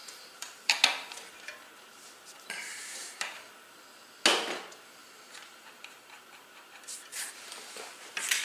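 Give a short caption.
Metal clinks, clanks and scrapes of a wrench and hub parts while a Shimano coaster brake rear hub is taken apart.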